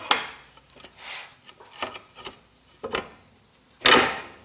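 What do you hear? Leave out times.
A cocobolo board being shifted and butted into place on a sliding table saw's carriage and fence: about ten irregular wooden knocks and clacks.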